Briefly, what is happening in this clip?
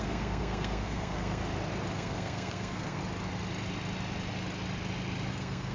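An engine running steadily: a constant low hum that does not change.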